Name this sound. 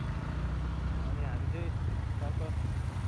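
motorcycle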